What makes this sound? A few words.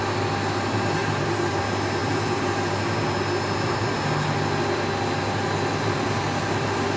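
CNC router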